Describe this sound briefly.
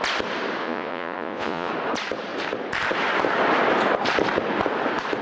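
Gunfire: sharp shots cracking at irregular intervals over a constant loud noisy din.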